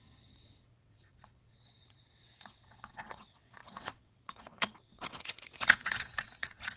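Toy train engine knocking against wooden railway track and tunnel pieces as it is pushed and handled: a few sparse clicks about two and a half seconds in, then a dense run of clicking and clatter over the last two seconds.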